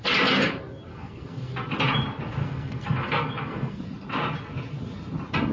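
Santa Maria-style drum grill's hand-cranked adjustable grate being lowered: the steel grate scrapes and rattles in the drum and the crank cable pays out. It comes in five short scraping bursts, about one a second, and the first is the loudest.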